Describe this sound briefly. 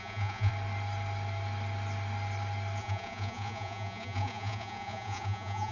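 Electric potter's wheel motor running with a steady low hum and a thin whine, while a small clay pot is thrown on it.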